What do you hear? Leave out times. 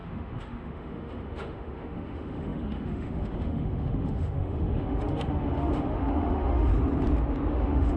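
Street noise of riding a bicycle through town, heard from a handlebar-mounted camera.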